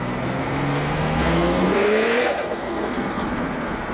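Toyota 1JZ-GTE turbocharged inline-six, heard from inside the cabin, revving up under acceleration with a rising turbo hiss. About two and a half seconds in, the throttle is lifted: the hiss stops and the revs fall.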